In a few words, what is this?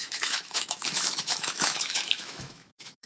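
plastic film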